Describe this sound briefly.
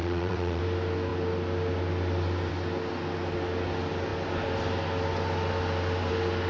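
A steady mechanical hum, a low drone with a couple of constant higher tones over an even hiss, running without change.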